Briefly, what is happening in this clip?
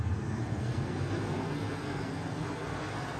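A pack of dirt-track race cars' V8 engines running and accelerating on a start, passing the fence.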